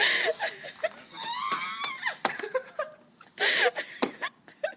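A girl coughing on a mouthful of ground cinnamon: two short, harsh, breathy coughs about three and a half seconds apart. Between them comes a high voice rising and falling.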